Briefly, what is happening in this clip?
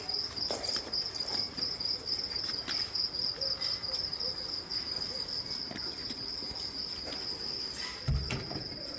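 Crickets chirring in a steady, high, pulsing trill.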